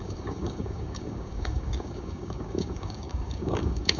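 Wood fire burning in a homemade stainless-steel wood gas stove: a steady low rush with scattered sharp crackles and pops, one louder pop near the end.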